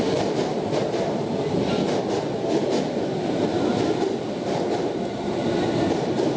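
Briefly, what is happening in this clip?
Osaka Municipal Subway Chūō Line electric train running past close by, a steady rumble with the wheels clacking over rail joints.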